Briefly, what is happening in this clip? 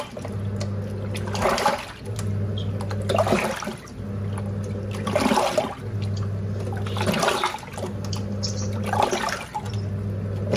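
Small top-loading washing machine agitating its rinse water.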